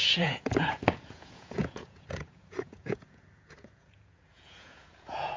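Handling noise as the camera is moved and set down low: a series of sharp knocks and clicks, after a brief murmured voice at the start and before a breathy rush near the end.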